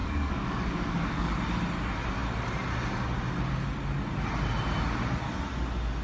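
Car engine and road noise heard from inside the cabin, a steady low hum under an even rushing noise as the car moves forward.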